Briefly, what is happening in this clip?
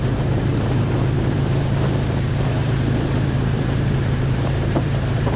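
Harley-Davidson Road Glide's V-twin engine running steadily at cruising speed.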